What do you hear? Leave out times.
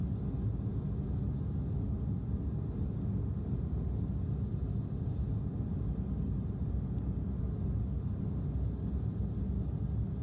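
Airliner's jet engines spooling up to takeoff thrust.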